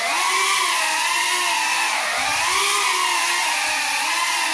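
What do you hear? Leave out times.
Small FPV quadcopter's motors whining in flight on broken propellers, the pitch wavering up and down with throttle.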